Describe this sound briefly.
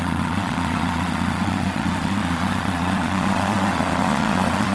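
Kawasaki ZX-10R sport bike's inline-four engine idling steadily.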